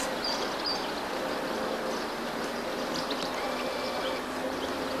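A steady low buzzing hum over faint background noise, with a few faint high chirps.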